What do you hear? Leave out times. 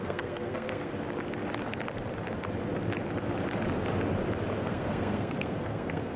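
Heavy surf breaking against a rock ledge, with wind buffeting the microphone and scattered sharp ticks.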